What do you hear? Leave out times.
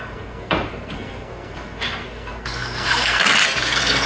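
Cordless impact driver running bolts into a truck's front radiator support: a short run.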